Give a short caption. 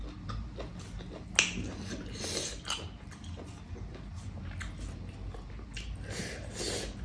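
Close-miked eating: soft chewing and mouth sounds, with faint squishing as maize dhido and curry are mixed by hand on a metal plate.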